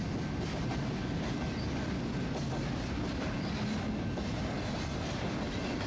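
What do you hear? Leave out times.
Double-stack intermodal freight train's well cars rolling past at a steady speed: a continuous loud rumble of steel wheels on rail, with scattered sharp clicks of wheels over the track.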